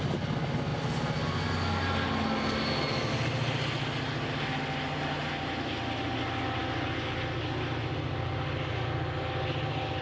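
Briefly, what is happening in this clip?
Metro-North diesel push-pull passenger train going by close, its Comet coaches' wheels clattering over the rails.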